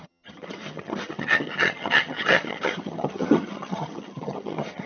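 A dog panting in quick, repeated breaths, about three a second.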